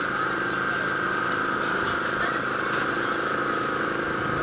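Large diesel truck engine idling steadily, on a dekotora fitted with a manifold-split (mani-wari) exhaust, with no revving. A steady high whine runs alongside it.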